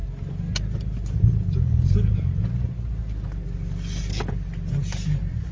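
Low steady rumble of a car's engine heard from inside its cabin, with a few sharp clicks and a short hiss near the end.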